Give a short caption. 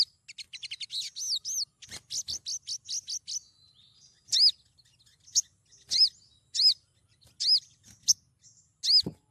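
Female olive-backed sunbird calling for a male.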